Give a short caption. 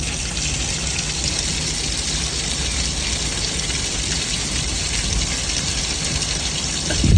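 Maytag Heritage top-load washer filling with water.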